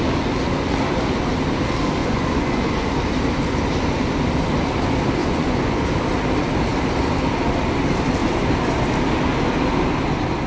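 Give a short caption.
Intercity coach diesel engine running with a steady, loud rumble.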